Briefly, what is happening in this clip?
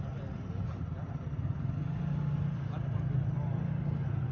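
Outdoor street-market background noise.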